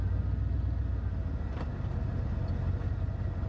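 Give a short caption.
Ford F-150 pickup's engine running hard as the truck pulls forward against a chain to drag scrap culverts off its flatbed.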